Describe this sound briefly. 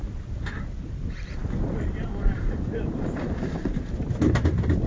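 Wind rumbling on the microphone over water sloshing against a small fiberglass boat's hull.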